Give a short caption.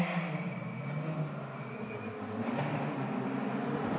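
A competition car's engine being driven hard around a tight timed course, revving up and dropping back again and again through quick gear changes.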